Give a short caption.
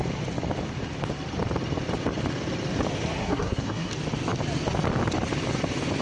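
Wind buffeting the microphone of a moving motorcycle, a steady low rumble, with the motorcycle's engine and road noise underneath.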